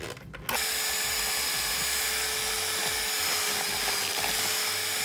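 Electric hand mixer switched on about half a second in, its motor running with a steady whine while the beaters work flour into creamed butter cake batter. It gets louder near the end.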